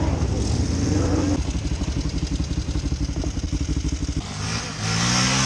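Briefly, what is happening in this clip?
Motorcycle engines running up close.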